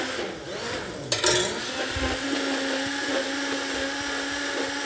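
Handheld immersion blender switching on about one and a half seconds in, then running with a steady hum. Its blade is held at the surface of the liquid to whip air into it for a foam.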